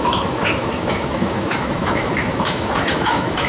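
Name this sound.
chewing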